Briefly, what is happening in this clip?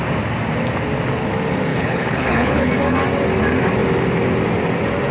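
Street traffic heard from a bicycle: a steady rush of road noise.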